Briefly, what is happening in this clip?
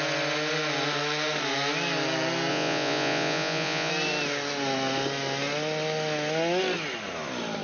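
Two Stihl MS 881 two-stroke chainsaws at full throttle cutting through a thick log side by side, their engine pitch sagging and recovering under load.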